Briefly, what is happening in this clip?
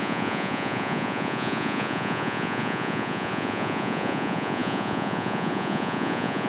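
Steady rushing noise of jet airliner engines running across an airport, with a faint steady high-pitched whine.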